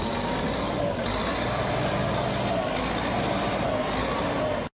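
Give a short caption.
JCB backhoe loader's diesel engine running as it clears debris, over busy street noise with voices.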